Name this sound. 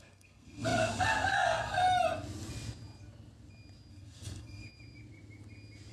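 rooster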